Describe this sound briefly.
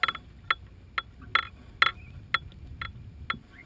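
Hot air balloon basket creaking with sharp, irregular clicks.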